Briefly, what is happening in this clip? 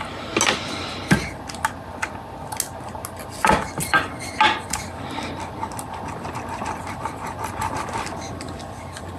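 Thin plastic stencil sheets handled and set down on a polymer clay slab: a scatter of sharp clicks and taps.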